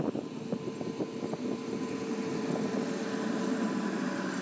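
Indian Railways WAP-7 electric locomotive approaching and passing over a level crossing. A cluster of sharp wheel clicks on the rails comes in the first second and a half, then a steady rumble with a constant whine.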